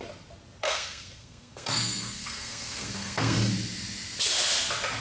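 12-ton pneumatic press brake cycling on a sheet of galvanized steel: short hisses of compressed air as the pedal valve opens, and a thump about three and a half seconds in as the ram comes down. About a second later comes the loudest hiss, a blast of exhaust air that fades away.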